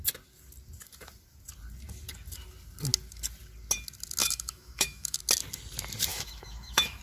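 Sugarcane being bitten, chewed and cut with a large knife: irregular sharp cracks and crunches, coming thickest in the middle.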